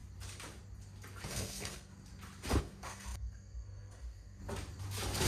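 Flat cardboard boxes holding tractor tires set down on a garage floor: a thump about two and a half seconds in and a louder thud near the end, with shuffling between them. A faint steady hum runs underneath.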